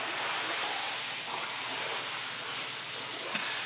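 Steady rushing, hissing water noise in a dog swimming pool as dogs paddle across it, with a few faint splashes near the end.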